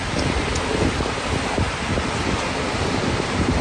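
Wind buffeting the microphone over the steady rush of ocean surf breaking on a beach.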